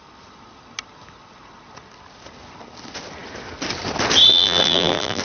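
Two steady high blasts on a dog whistle, the second longer, over a loud rushing noise.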